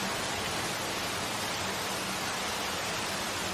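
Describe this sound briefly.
Steady rain falling, an even hiss that holds at one level without letup.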